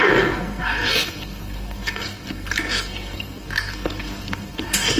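Close-up eating sounds of cooked eel: a loud burst at the start as the fish is pulled apart and bitten, then chewing with short wet smacks and clicks about once a second.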